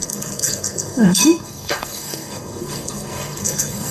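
A single sharp clink against a glass mixing bowl with a brief ring, about one and a half seconds in, followed by a lighter knock half a second later; between them only faint handling sounds.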